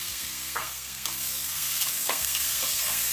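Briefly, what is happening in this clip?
Chopped onions, ginger and garlic sizzling in hot oil in an aluminium pressure cooker, with a metal spatula scraping and knocking against the pan a few times as they are stirred.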